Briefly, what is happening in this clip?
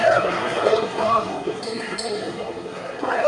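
Basketball bouncing on a hardwood gym floor during a youth game, with indistinct voices of players and spectators echoing in the large hall.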